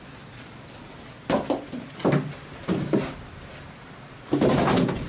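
Cardboard packing and paperwork being handled: a few short scuffs and knocks, then a longer, louder scrape of cardboard about four and a half seconds in.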